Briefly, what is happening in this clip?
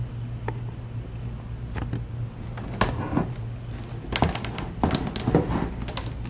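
Handling noises from a cast intake manifold being lifted, turned over and set back into its foam-lined cardboard box.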